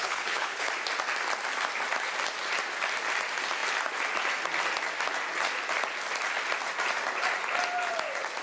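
Concert audience applauding steadily, dense clapping from many hands. A single voice calls out briefly about seven and a half seconds in.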